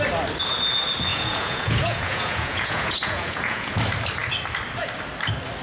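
Table tennis rally: the celluloid-type ball clicking off bats and the table in quick, irregular strokes, over the chatter of other players and spectators.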